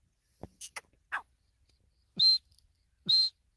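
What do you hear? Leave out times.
Grey francolin (teetar) calling.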